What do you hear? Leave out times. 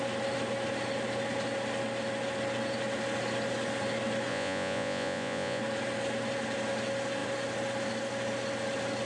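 Clausing metal lathe starting up and running at steady speed with a three-jaw chuck spinning, a steady whine from its drive over a low hum.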